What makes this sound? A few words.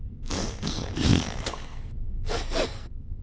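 sniffing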